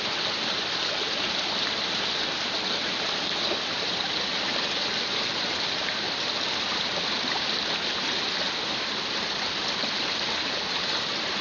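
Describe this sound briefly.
Heavy rain falling steadily, with muddy runoff water rushing down an unpaved dirt street.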